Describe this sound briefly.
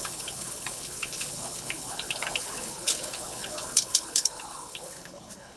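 Fish cakes deep-frying in hot oil: a steady sizzle full of small crackling pops.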